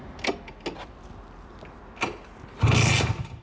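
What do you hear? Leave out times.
Simson moped's single-cylinder two-stroke engine running.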